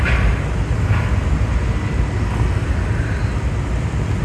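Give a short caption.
Steady low roar of a glassblowing studio's furnace burners and ventilation fans.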